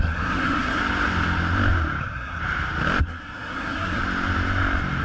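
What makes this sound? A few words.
dirt bike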